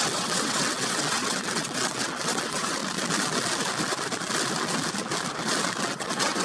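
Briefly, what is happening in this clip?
Running noise of a moving passenger train heard from an open coach doorway: steady wheel-on-rail rumble mixed with rushing wind.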